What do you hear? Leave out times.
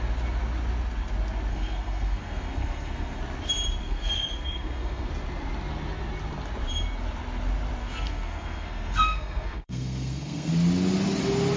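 Dump truck's diesel engine running with a heavy, steady low rumble.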